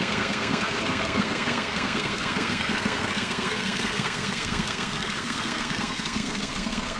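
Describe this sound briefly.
Spring water gushing from a spout and splashing steadily into a stone basin.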